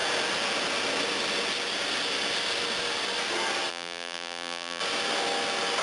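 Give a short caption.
Steady mechanical running noise of a steel pipe painting plant's handling machinery and conveyors, a continuous hiss with a faint hum.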